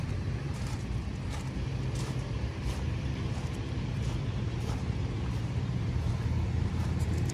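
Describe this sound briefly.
A steady low engine drone.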